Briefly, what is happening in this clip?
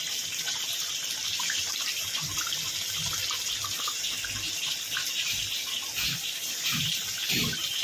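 Mutton kosha cooking in a pan: a steady sizzling hiss.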